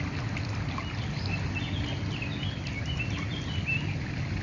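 Steady running water of a shallow stream, with a small bird chirping a quick series of short notes in the middle.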